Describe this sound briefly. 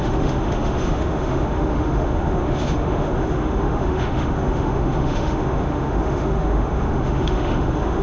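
Steady cabin noise of an Airbus A330-300 in flight: the even rush of airflow and engine drone, strongest in the low range, with faint light clicks now and then.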